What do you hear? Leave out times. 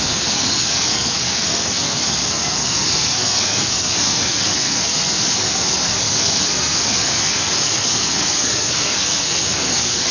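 Dam outflow water gushing out of a sluice outlet and rushing, white and churning, down a stone-lined channel: a steady, unbroken rush of water.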